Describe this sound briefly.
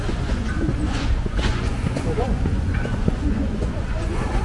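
Footsteps of someone walking on a paved path over a low, choppy rumble, with faint voices of people talking in the background.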